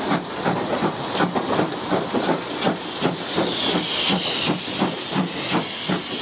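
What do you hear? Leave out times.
A GWR steam locomotive running tender-first and its train of coaches passing, the wheels clicking over the rail joints in a steady rhythm over a continuous rolling rumble.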